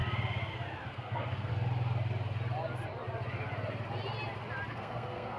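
A steady low engine hum runs throughout, with scattered voices of people talking around it.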